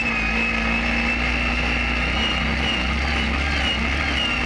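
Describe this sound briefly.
Modified pulling tractor engine running hard under load through a tall open exhaust stack.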